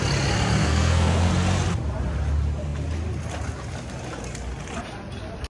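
A motor vehicle's engine running, with a loud rushing hiss over it that cuts off abruptly about one and a half seconds in. The engine rumble then slowly fades.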